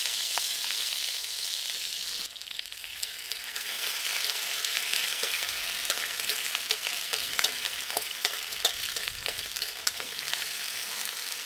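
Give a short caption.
Chicken and rice sizzling in hot chicken grease in a skillet.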